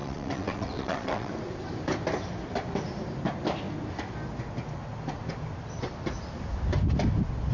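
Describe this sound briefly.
Skateboards rolling past on pavement: a steady wheel rumble broken by sharp clacks.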